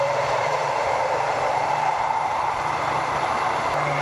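Immersion hand blender running at medium speed with its blade at the bottom of a tall glass, emulsifying milk, garlic and oil into a thick garlic sauce. A steady motor whir with a hum and a higher whine, its tone shifting slightly about four seconds in.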